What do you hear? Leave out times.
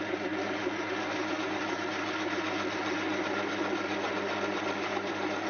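Metal lathe running under power with a steady mechanical whine while a carbide insert turns down cast brass round stock on medium feed.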